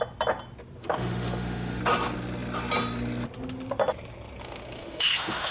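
A few clinks of a spoon against a glass jar, then a steady electric hum for about two seconds. Near the end comes the loud hiss of an espresso machine's steam wand starting up to steam milk in a steel jug.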